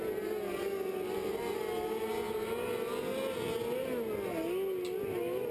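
Several winged outlaw karts running together on a dirt oval. Their engines overlap, each pitch wavering up and down as the drivers ease off and get back on the throttle through the turn.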